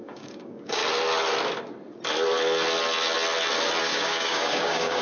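Handheld power tool running bolts out of a Chevrolet truck's hood hinge, in two runs: a short one about a second in and a longer one of about three seconds, each with a steady motor whine.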